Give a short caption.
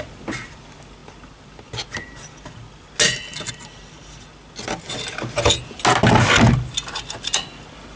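A CPU fan-heatsink cooler being handled and seated on a motherboard's processor socket: scattered small clicks and clinks of metal and plastic.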